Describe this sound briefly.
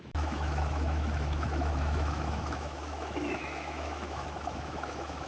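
Water rushing and splashing along the hull of a pontoon houseboat underway, over a steady low motor hum.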